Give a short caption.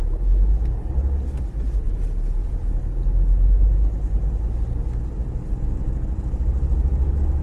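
Steady low road rumble of a car driving in city traffic, heard from inside the cabin.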